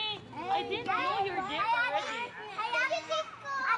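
Children's high voices calling out and chattering: a short held call at the start, then quick talk that seems to overlap.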